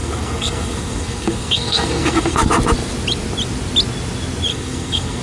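Six-week-old chicks peeping: scattered short, high chirps, a few seconds apart to under a second apart, with a brief burst of clicky rustling about two and a half seconds in.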